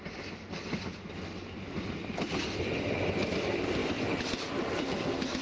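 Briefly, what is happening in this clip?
Duewag BR628 diesel multiple unit passing close by, its wheels clattering rapidly over the rail joints and points.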